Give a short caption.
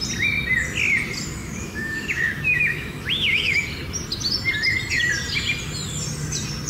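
Birds chirping and singing, many short calls over a faint low steady hum.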